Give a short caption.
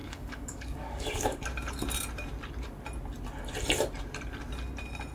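Eating sounds: short slurps and chewing of stew broth and noodles.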